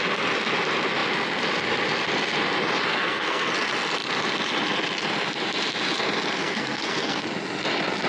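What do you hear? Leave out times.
Handheld butane blowtorch on a gas canister, its flame running steadily as it sears pieces of mackerel on a griddle plate.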